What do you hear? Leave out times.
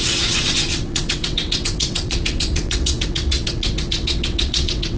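Fingers rubbing and scratching a caramel rice crisp close to the microphone.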